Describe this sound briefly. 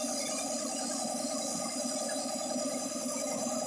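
Paint spray gun hissing steadily as it sprays, over a steady machine hum.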